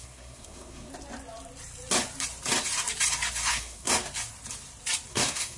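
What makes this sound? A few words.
spatula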